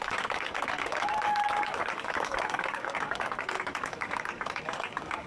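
A crowd applauding, many hands clapping densely; the clapping stops near the end.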